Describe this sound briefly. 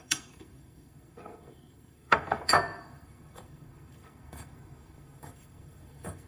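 Metal spoon clinking against a glass bowl.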